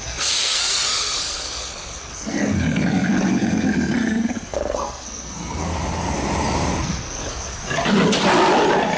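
A crocodile hissing, then giving a low, pulsing growl. Near the end a small spotted wild cat calls loudly with its mouth wide open.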